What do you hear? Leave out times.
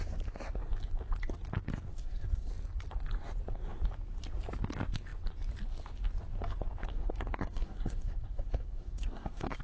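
Biting into and chewing a custard-filled cream puff with a crunchy cookie crust.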